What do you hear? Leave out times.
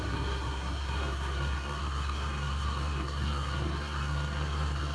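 Motorcycle engine running steadily while it is ridden.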